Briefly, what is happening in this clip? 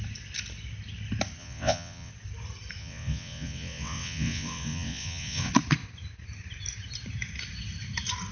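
Redbone Coonhound chewing and mouthing a grill brush in the grass: irregular clicks and crunches of teeth on the brush.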